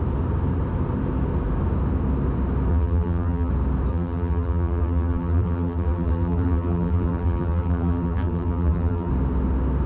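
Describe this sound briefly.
Steady cabin noise of an Airbus A320 in cruise heard from a window seat: a constant low rumble of engines and airflow with a faint steady hum. A few faint clicks come through it.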